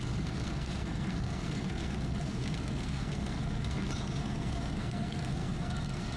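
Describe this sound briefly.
Car cabin noise at motorway speed on a wet road: a steady low rumble of engine and tyres with the hiss of tyre spray.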